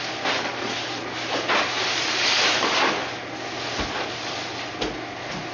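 Nylon tent rain fly rustling and swishing as it is pulled and draped over a dome tent's frame, in several separate swishes over a steady rustle.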